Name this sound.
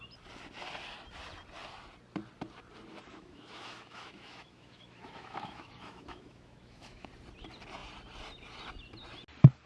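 digging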